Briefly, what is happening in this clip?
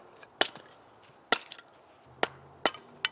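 Wood being worked by hand.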